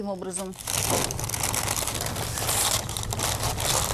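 Paper sewing pattern crinkling and rustling as it is handled and smoothed around the shoulder of a dress form, a continuous crackly rustle.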